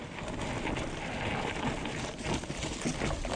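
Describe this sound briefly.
Mountain bike riding down a dirt forest trail, heard close on an action camera.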